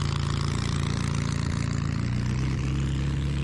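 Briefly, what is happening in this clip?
Engines of classic cars running as they drive off past one after another, a steady low engine note throughout.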